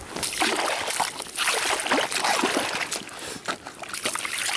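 A wooden stick churning and breaking through thin ice and slush in shallow water: irregular splashing and sloshing with short crunches and knocks of ice pieces.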